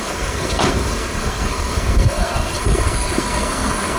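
Street ambience: a steady low rumble with faint voices of passers-by, and one sharp knock about a second in.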